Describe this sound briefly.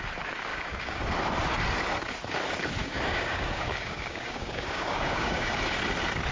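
Wind buffeting a GoPro's microphone during a fast downhill ski run, with a heavy rumble that rises and falls, over the hiss and scrape of the skis running on packed snow.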